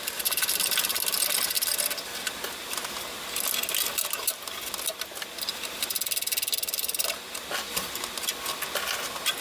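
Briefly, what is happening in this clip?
Small mounting screws being handled and fitted by hand inside the sheet-metal chassis of a Heathkit SB-200 amplifier: faint, irregular metallic clicks and taps with short scraping rustles.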